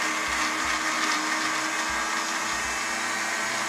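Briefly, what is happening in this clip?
Countertop electric blender running steadily, blending corn into a cream.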